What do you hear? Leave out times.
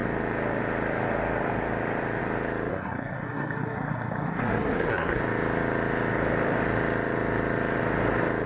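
Garden hose nozzle spraying water onto a tractor: a steady hiss of spray over a low, steady hum, both shifting abruptly several times as the flow or aim changes.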